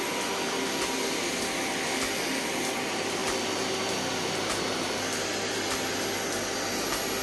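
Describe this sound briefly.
Electric rotary car polisher with a foam buffing pad running steadily against painted bodywork: an even motor hum with a hiss of the pad on the paint. It is buffing out a coat of wax for the final finish.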